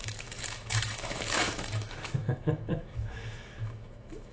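Foil wrapper of a Panini Contenders basketball card pack crinkling as it is torn open, loudest over the first two seconds. After that come softer ticks and rustles as the cards are handled.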